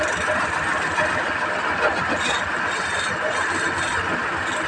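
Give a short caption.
Wood lathe running steadily while a hand-held turning tool cuts the spinning wood, with short hissing scrapes of the cut coming and going.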